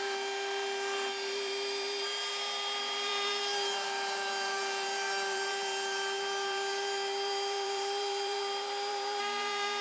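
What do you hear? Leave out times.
Small trim router running at a steady high whine while re-cutting the saddle slot in an acoustic guitar's rosewood bridge.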